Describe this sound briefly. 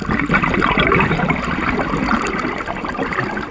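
Scuba diver breathing through a regulator: a short hissing inhale with a faint whistle.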